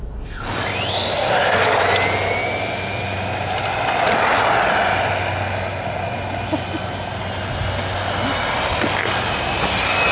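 Electric radio-controlled cars' motors whining and tyres rushing on asphalt, swelling and fading as the cars speed by, with a whine rising in pitch about a second in and a few light clicks.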